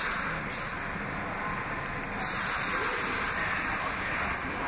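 Subway train noise in the station: a steady rushing rumble with hissing that comes in shortly after the start, drops out about half a second in, and returns about two and a half seconds in.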